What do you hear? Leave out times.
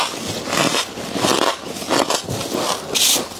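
Freezer frost crunching as it is bitten and chewed, mixed with gloved hands scraping frost off the inside of a chest freezer. It comes as a run of irregular crunches and scrapes.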